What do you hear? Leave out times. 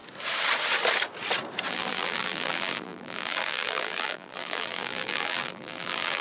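Repeated scraping and rubbing on a hard surface.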